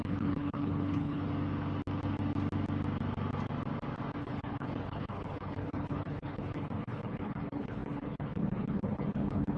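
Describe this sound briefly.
Steady traffic noise: a continuous low hum of road vehicles, with a couple of faint short clicks.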